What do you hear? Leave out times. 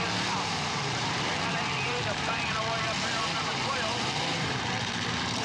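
Several demolition derby cars' engines revving up and down together through open exhaust stacks, their pitch rising and falling over a steady din as the cars ram one another.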